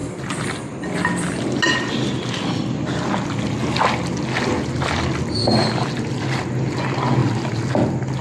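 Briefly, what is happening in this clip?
Hand squishing and rubbing raw chicken pieces in a metal bowl to work in a turmeric, pepper and salt marinade: irregular wet squelching.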